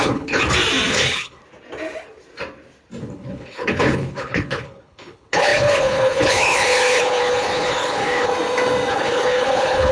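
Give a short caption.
Tracked stair-climbing machine working under the load of a seated rider: its motor whines in short stop-start runs.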